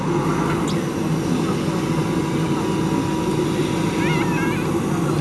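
JCB backhoe loader's diesel engine running steadily under load while the backhoe digs a trench and swings a bucket of soil.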